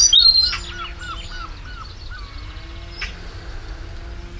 spring birds, Barr Lane, Chickerell 1